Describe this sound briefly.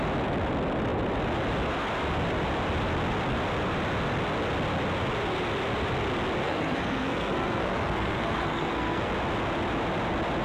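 Loud, steady noise of a radio-controlled model plane's motor and propeller in flight, mixed with wind rushing over the microphone of a camera mounted on its wing.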